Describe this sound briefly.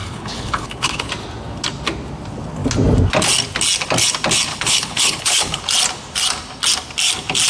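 Ratchet wrench clicking as nuts are run on at the rear axle hub behind a drum brake. Scattered clicks and metal clinks come first.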